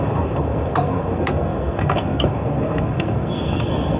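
Steel gears and wear plate of a hydraulic gear pump being set into the pump housing by hand: a few light metal clicks, the sharpest about a second in, over a steady low background rumble.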